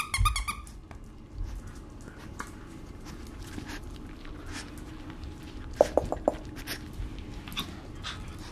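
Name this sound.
squeaky toy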